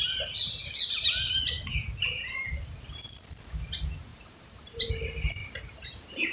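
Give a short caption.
Insects trilling steadily in a high, unbroken drone.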